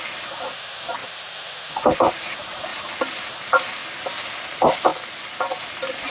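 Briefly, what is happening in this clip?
Wooden spatula stirring pork pieces with garlic and onion in a stainless steel pan, giving scattered knocks and scrapes against the metal over a faint steady hiss.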